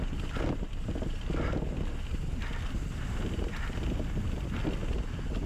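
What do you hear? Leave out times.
Wind rushing over the microphone on a fast mountain bike descent, with tyres rolling on a dirt trail and the bike knocking and rattling over bumps.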